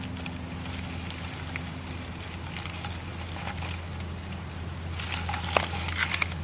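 Dry grass and twigs crackling as a California kingsnake crawls over them, with a burst of crackles near the end over a steady low hum.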